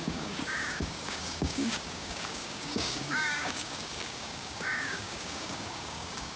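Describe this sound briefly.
A crow cawing.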